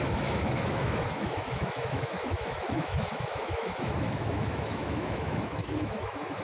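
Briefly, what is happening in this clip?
Outdoor background noise.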